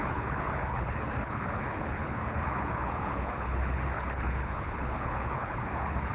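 Steady outdoor background noise: an even hiss with a low rumble underneath, unchanging throughout.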